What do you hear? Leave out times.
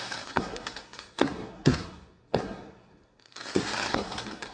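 A Terminator 3 multi-shot sky shot firework cake firing.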